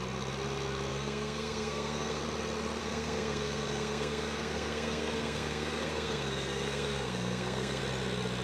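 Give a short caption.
Kubota tractor's diesel engine working through a flooded rice paddy, running steadily under load.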